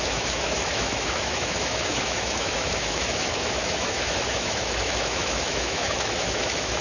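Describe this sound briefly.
Water rushing in a mountain stream, a steady roar of flowing water.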